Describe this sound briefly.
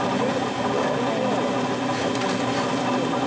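Many people talking over a steady mechanical hum, with a few sharp clicks.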